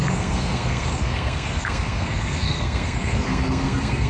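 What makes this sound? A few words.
road traffic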